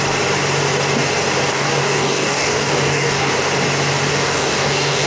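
Steady hum and hiss of motor-driven equipment running at a septic tank repair site, with a constant low drone and no change in speed.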